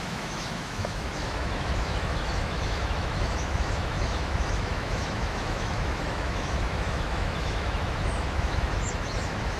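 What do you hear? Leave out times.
Steady rushing of river water, with small birds chirping.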